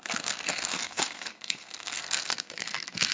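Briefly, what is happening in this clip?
Clear plastic packaging crinkling and rustling as a laptop power adapter and its cable are unwrapped and handled, in irregular stretches with short pauses.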